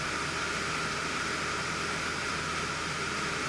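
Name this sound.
aircraft engine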